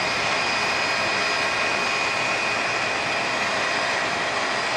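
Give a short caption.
Airbus A320-200's twin IAE V2500 turbofans at takeoff thrust: a steady jet rush with a high, steady fan whine at several pitches.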